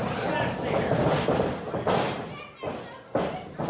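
Crowd voices shouting in a packed hall, then heavy thuds of wrestlers' bodies hitting the ring mat, twice near the end.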